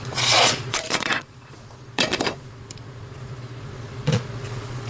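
Handling noises from working on a solar panel's plastic junction box: a rustle, then a single sharp click about a second in, followed by a few short scrapes and a faint tap.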